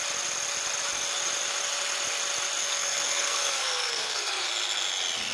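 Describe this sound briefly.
A 710 W handheld angle grinder with a cutting disc runs free at full speed on power from a 2000 W inverter, a steady high whine.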